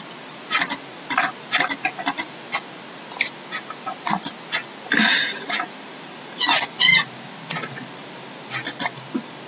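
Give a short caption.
Computer mouse clicking repeatedly, many short clicks often in quick pairs.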